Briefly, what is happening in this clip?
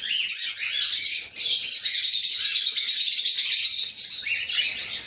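Many cockatiels chirping and calling at once in a breeding aviary.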